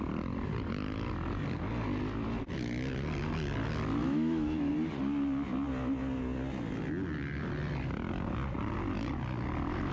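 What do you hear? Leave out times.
Onboard sound of a Kawasaki dirt bike's engine on a dirt trail, its pitch rising and falling again and again as the throttle is worked, over a steady rush of wind on the microphone.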